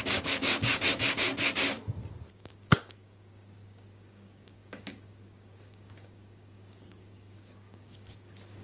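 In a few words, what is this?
sandpaper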